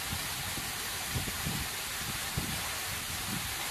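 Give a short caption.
Waterfall pouring down a steep andesite rock face and splashing into a pool, heard close up as a steady hiss of falling water and spray, with irregular low thumps here and there.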